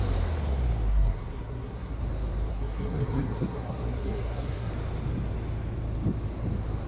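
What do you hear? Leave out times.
Subaru Legacy B4 2.0GT spec.B's turbocharged EJ20 flat-four heard at the exhaust.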